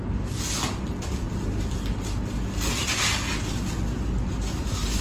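Thin plastic packing film crinkling and rustling as it is pulled and unwound off a wrapped package by hand, in a series of short bursts, the loudest a little after two and a half seconds in.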